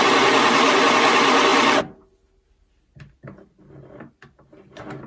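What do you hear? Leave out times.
Compact electric sewing machine (a Midi machine) running steadily as it stitches a hem through thick net curtain fabric.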